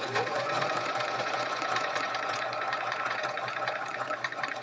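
Sewing machine starting abruptly, its motor pitch rising for a moment, then running steadily with an even stitching rhythm as it sews quilt pieces.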